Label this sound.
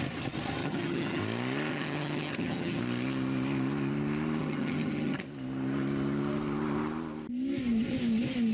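rally car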